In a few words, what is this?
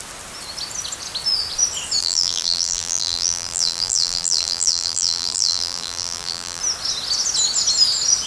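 songbird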